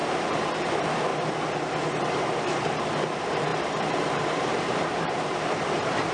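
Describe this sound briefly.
Heavy demolition excavator working: the steady drone of a Liebherr R 950 Demolition long-front's diesel engine and hydraulics under a constant even noise, with no single impacts standing out.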